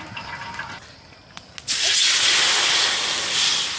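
Water poured from a pitcher into a hot, dry wok: a couple of small clicks, then about two seconds in a sudden loud hiss as the water hits the hot metal and flashes to steam, easing off slightly toward the end.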